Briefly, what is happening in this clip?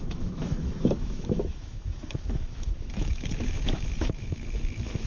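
Mountain bike descending a forest trail: wind buffeting the microphone over a steady rumble of knobby tyres on dirt, with sharp clicks and knocks as the bike rattles over bumps.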